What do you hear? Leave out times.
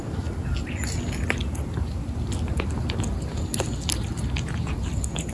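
Calico cat chewing and crunching dry kibble mixed with wet food, many small crisp crunches at an irregular pace. A steady low rumble sits underneath.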